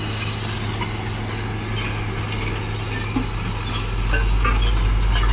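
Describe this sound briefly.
John Deere four-wheel-drive tractor's diesel engine running steadily under load as it pulls a disc through crop stubble.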